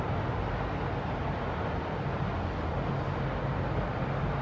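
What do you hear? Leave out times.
Steady low rumble of distant city traffic, an even wash of noise with no distinct events.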